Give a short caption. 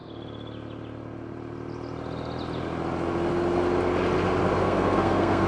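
Mitsubishi Delica camper van driving, its engine running steadily.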